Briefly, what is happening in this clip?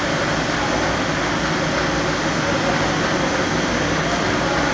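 PP baler twine extrusion and winding line running: godet rollers, drive motors and winders make a steady, even machine noise with a faint steady hum running through it.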